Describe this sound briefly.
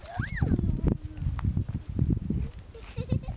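Alaskan Malamute whining.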